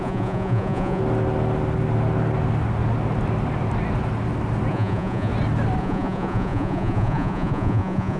Lake Merritt Amphitheatre, Oakland, CA, USA - Lake Merritt after dusk
heard predominantly is the sound of a rowing crew practicing on the water. The lake, both on the water as well as on the path around it, is a place where many city dwellers exercise at all times of the day. It is also a sanctuary for much wildlife, and provides a safe haven for all in the middle of the busy city.
10 October 2018, 20:00